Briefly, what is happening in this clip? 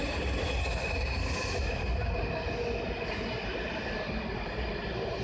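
Washington Metro train rolling along a station platform: a steady low rumble with a high, steady squeal from the wheels and a few brief clacks.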